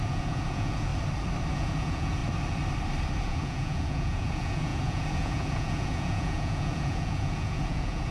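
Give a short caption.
Steady rush of airflow over the canopy, heard inside the cockpit of a DG-800 sailplane in flight. It is heaviest in the low end, with faint steady tones above it.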